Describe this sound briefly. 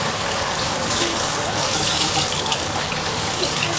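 Kitchen tap running steadily, its stream splashing onto tomatoes being rinsed in a wire colander in a stainless steel sink.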